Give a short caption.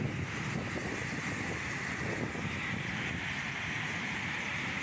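Muddy flash-flood torrent rushing past, a loud, steady rush of water.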